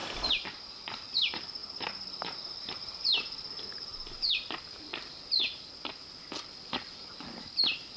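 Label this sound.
rural ambience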